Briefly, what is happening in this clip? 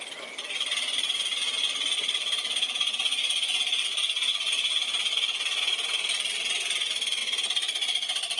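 Cheddar Models Iver live-steam model locomotive running with a train on garden-scale track: a steady steam hiss with fast, even exhaust beats.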